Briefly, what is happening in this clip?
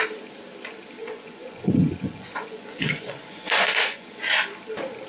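Handling noises of hands working a cable with a tissue and lemon.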